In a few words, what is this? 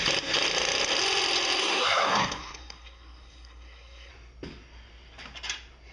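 power drill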